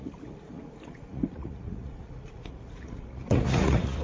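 Water sloshing around a plastic fishing kayak, with wind on the action camera's microphone, as a low rumbling noise. A sudden, much louder rush of noise comes in near the end.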